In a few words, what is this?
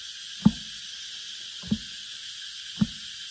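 insects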